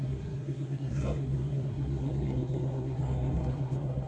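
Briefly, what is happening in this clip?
A car engine idling steadily, a low even drone that holds its pitch throughout.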